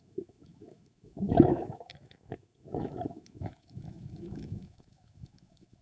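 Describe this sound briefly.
Underwater sound in rough, surging water: muffled knocks and rushing water in irregular bursts.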